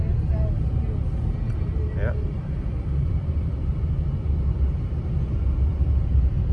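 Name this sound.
car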